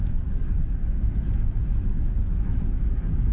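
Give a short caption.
Vehicle running: a loud, steady low rumble.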